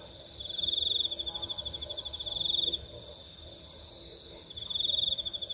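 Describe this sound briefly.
Night insect chorus of crickets and belalang kerek calling back and forth.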